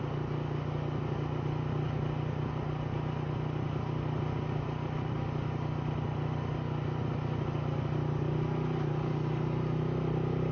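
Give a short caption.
A motor vehicle's engine running steadily while driving, with road noise.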